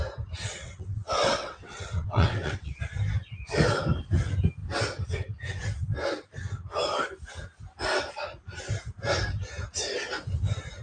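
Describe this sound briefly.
A man breathing hard from the exertion of a kettlebell workout: a steady run of quick, loud breaths in and out.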